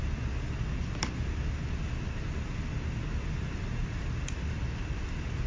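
Steady low background rumble, with two brief faint clicks about one and four seconds in.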